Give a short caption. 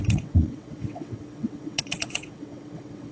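Clicking at a computer: three quick runs of four or five clicks each, with a few single clicks between, over a low steady hum.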